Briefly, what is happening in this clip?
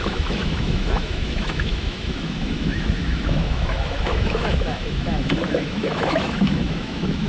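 Canoe paddling on calm water: paddle strokes dipping and pulling, with scattered light knocks and drips.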